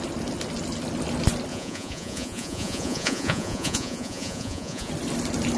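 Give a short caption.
Mustard seeds and curry leaves sizzling in hot oil in a pan while being stirred with a spatula, with scattered sharp pops and clicks: the tempering (tadka) being fried.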